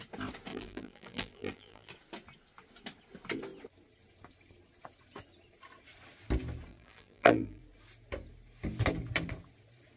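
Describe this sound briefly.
Pigs grunting, among scattered clicks and knocks.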